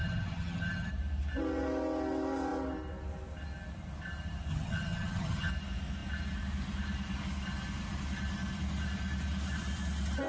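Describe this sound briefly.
Union Pacific GE Evolution-series (GEVO) diesel locomotive passing close with a heavy low engine rumble, sounding its chord air horn.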